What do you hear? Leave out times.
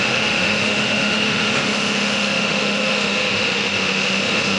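Motorcycle engine running at road speed, its pitch rising and falling with the throttle through the bends, over a steady rush of wind noise.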